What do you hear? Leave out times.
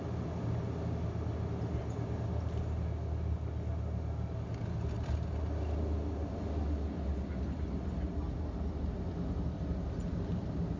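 Cabin noise of an Embraer EMB 120 Brasilia's twin turboprop engines on short final: a steady propeller drone.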